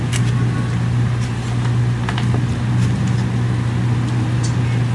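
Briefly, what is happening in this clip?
Steady low hum throughout.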